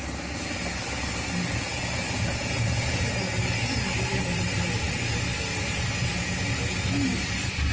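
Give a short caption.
0 gauge model passenger train running through the station.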